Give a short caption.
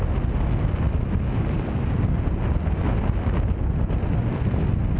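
Wind rushing over the microphone of a camera on a paraglider in flight: steady, loud wind noise, deepest and heaviest in the low end, with no tones or beeps.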